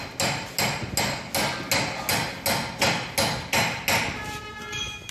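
Hammer striking metal in a steady rhythm, about two and a half blows a second, each with a short ring; the blows stop about four seconds in, followed by a brief pitched tone.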